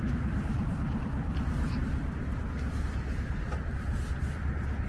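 Steady low outdoor rumble with no distinct events, the kind left by wind on the microphone and distant road traffic.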